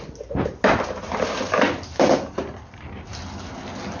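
A plastic toolbox being lifted and handled, giving a few sharp knocks and clatters, the loudest just under a second in, with its loose contents rattling.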